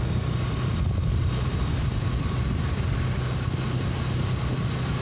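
Motorcycle engine running steadily while riding, with wind and road noise rushing over the microphone.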